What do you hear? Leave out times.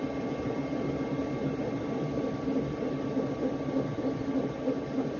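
Flashforge Adventurer 5M Pro 3D printer running, its stepper motors and fans whirring as the print head lays down a first layer. The sound is a steady mechanical whir with a few thin, constant whining tones over it.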